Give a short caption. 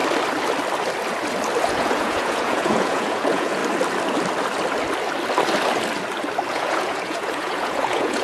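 River water running steadily over rocks and shallows: an even, constant rushing.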